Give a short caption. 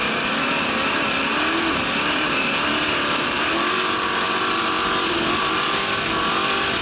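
Racing power boat's engine running hard at speed, its pitch wavering up and down as the throttle and load on the hull shift, over a constant loud rush of wind and water.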